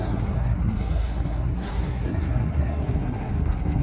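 Steady low rumble of nearby vehicle engines and traffic, with no sudden events.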